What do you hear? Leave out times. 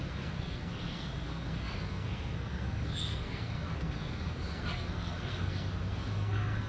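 Outdoor ambience of birds calling here and there over a steady low rumble.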